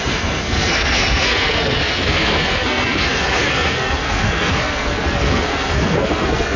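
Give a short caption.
Super typhoon winds blowing hard through heavy rain, rising and falling in gusts, with the wind buffeting the microphone.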